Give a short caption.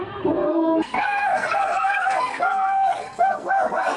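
Dog yipping and whimpering.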